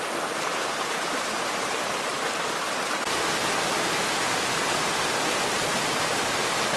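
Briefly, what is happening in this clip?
Steady rush of water from a small mountain waterfall cascading over rocks.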